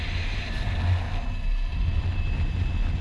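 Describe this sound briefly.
Zip-line trolley running along the steel cable with a steady hiss that swells and eases, over a heavy low rumble of wind buffeting the helmet-mounted camera's microphone.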